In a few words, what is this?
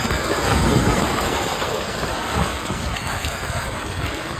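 waves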